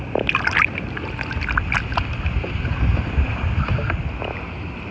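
A just-caught Atlantic croaker handled at the kayak's side: a few sharp wet slaps and clicks about half a second to a second in, then a low pulsing grunt, the drumming croak this fish makes when held.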